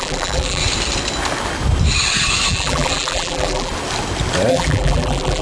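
Water splashing and sloshing as a hooked carp fights at the surface near the bank, loudest for about a second starting one and a half seconds in.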